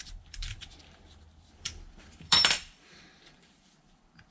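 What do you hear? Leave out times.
Light metal-on-metal clicking and scraping as a small hand tool cleans the rusty threads of a cast-iron lathe chuck back plate.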